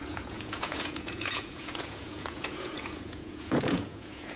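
Small hard objects from a man's pockets being set down one by one on a table: a string of light clicks and clinks, with a louder clatter near the end as a magnifying glass is laid down.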